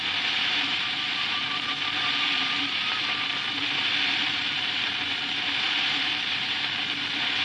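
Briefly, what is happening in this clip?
A home-cut vinyl record, cut on a Gakken toy record cutter, playing back a violin improvisation at 33 rpm: heavy, steady surface hiss with a few faint long violin notes coming and going underneath.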